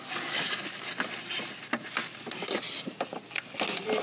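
A sheet of paper rustling as it slides across a tabletop, followed by a run of short, sharp clicks and taps from handling. The loudest tap comes about three and a half seconds in.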